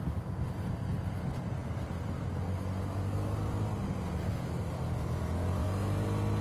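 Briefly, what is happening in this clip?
Italjet Dragster 125 scooter's single-cylinder engine running under way.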